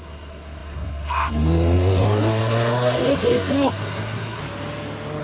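A car engine accelerating close by, its note rising steadily as it pulls away, loudest about one and a half seconds in.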